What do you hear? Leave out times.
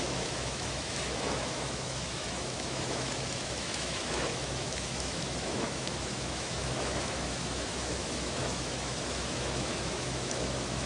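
Steady hiss of heavy rain and wind, with a low, steady drone of a boat engine underneath.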